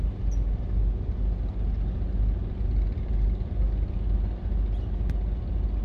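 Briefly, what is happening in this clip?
A boat's diesel engine running steadily at low revs: an even low rumble.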